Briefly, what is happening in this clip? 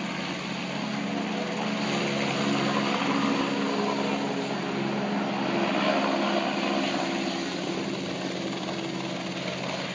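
Helicopter flying low overhead.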